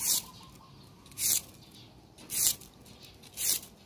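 Thin bamboo strips pulled upward through folded sandpaper: four short scraping swishes about a second apart, one pull each, as the strips are sanded smooth.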